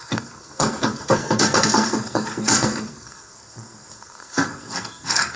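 Boat trailer's hand strap winch being worked: a quick run of metal ratchet clicks and clatter for about two seconds, then a few separate metal clicks a couple of seconds later.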